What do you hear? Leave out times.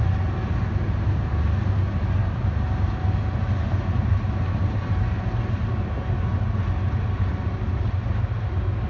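Freight train hauled by diesel locomotives passing on the track.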